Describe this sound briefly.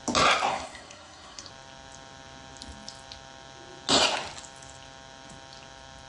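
Serving spoon scraping and knocking in a pan as chilli gobi (sauced fried cauliflower) is scooped out into a serving dish.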